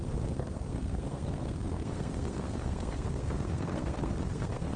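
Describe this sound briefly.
Onboard sound of a superkart at racing speed on a wet track. Its engine runs at high revs that rise and fall with the gear changes, mostly buried under heavy wind buffeting on the microphone.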